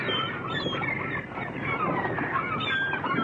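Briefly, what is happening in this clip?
A flock of gulls calling at once: many short squawks and cries overlapping one another.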